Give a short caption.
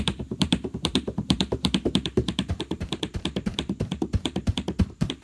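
Hands drumming a fast, steady groove on the side of a canoe hull.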